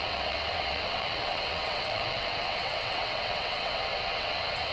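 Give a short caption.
CB radio receiving an idle channel with the squelch open: a steady hiss of static from its speaker, with no one transmitting.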